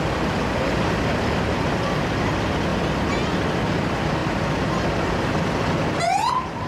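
Heavy-haul truck's diesel engine running low and steady amid street noise as the rig rolls slowly past. About six seconds in, a spectator gives one loud, rising whoop.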